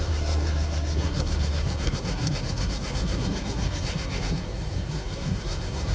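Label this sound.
brush scrubbing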